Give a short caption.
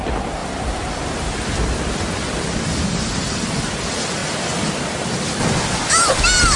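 A loud, steady rushing noise like rain or surf.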